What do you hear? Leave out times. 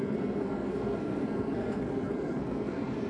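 Cabin noise of a jet airliner rolling along the runway just after landing.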